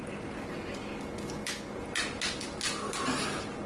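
Crab leg shells cracking as they are snapped apart by hand: about five sharp cracks in quick succession around the middle, then a short crunchy rustle.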